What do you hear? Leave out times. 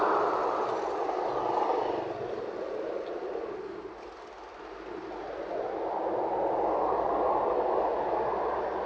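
Road traffic.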